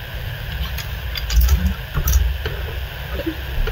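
Clothes hangers clicking against a metal closet rail as a dress is hung among other garments, with a few dull low thumps about halfway through.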